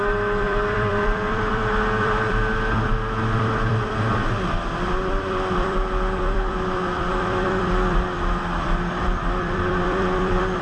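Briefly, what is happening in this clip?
Yamato racing outboard motor driving a small hydroplane at speed.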